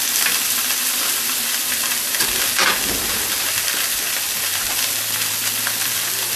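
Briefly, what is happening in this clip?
Potato-starch-coated tofu cubes sizzling steadily as they fry in a non-stick frying pan. A few sharp ticks come through.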